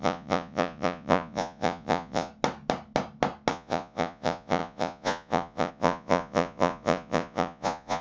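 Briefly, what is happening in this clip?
Drumsticks striking a rubber drum practice pad in a steady, even stream of single strokes at a constant tempo. The strokes alternate hands in groups (8 right, 8 left, 16 right, 8 left, 8 right, 16 left), a single-stroke exercise for control.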